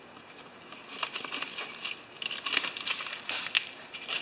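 A paper padded mailer crinkling and rustling in irregular bursts as it is handled and worked with scissors to cut it open, starting about a second in.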